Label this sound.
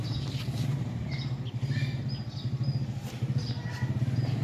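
engine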